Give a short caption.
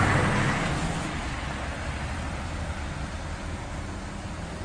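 Heavy diesel trucks driving off past on a wet road.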